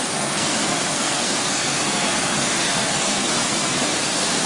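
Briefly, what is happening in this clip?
Large waterfall: a steady, dense rush of falling water.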